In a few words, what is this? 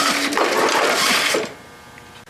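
lawn mower engine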